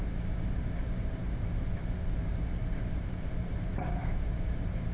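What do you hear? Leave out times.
Steady low background hum, with a few faint short clicks scattered through it.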